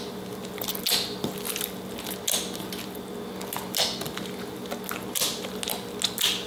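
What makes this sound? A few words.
slime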